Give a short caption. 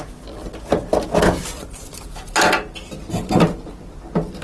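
Metal parts of a computer chassis being handled: irregular clicks, knocks and rattles as the front control panel and its flat flex cable are worked loose.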